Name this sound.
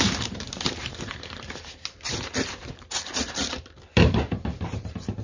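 newspaper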